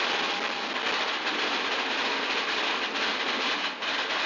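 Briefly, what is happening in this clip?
Mine-train roller coaster cars running at speed along the track, wheels rattling and clattering.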